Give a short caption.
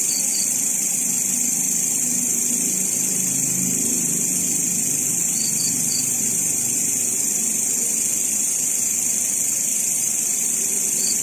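Grasshoppers stridulating at night: a steady, high-pitched continuous buzz.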